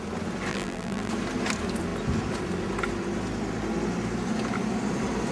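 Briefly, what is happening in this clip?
A 4x4's engine running steadily while driving over a rough dirt track, heard from inside the cabin, with scattered knocks and rattles as it goes over bumps.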